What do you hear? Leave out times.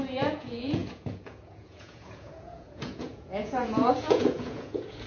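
Indistinct talking, a child's voice among it, in two stretches, with a few short knocks between them from a mop being handled in a plastic spin-mop bucket.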